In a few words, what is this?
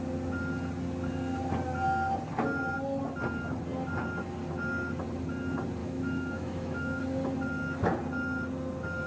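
excavator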